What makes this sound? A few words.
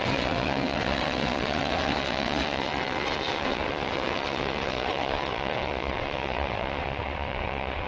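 jet airliner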